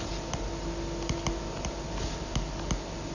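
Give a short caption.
Stylus tip tapping and clicking on a tablet's glass screen during handwriting: about a dozen faint, irregular clicks over a low steady hum.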